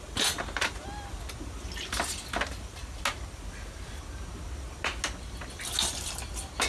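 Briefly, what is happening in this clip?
Stainless steel bowl and plate clinking and clattering now and then as they are handled and set down.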